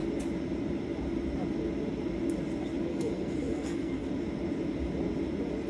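Steady cabin noise inside a Boeing 737 as it taxis: a low, even drone of the jet engines at low power and the airframe rumbling, with faint passenger voices underneath.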